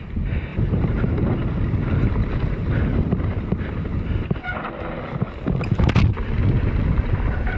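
Mountain bike descending a dirt trail: tyres running over dirt with wind buffeting the camera microphone, the bike rattling and clicking over bumps, and a sharp knock about five and a half seconds in.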